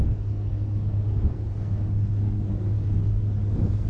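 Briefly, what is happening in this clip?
Heavy, steady wind buffeting the microphone while riding fast across open water, over the rushing of churning wake and spray.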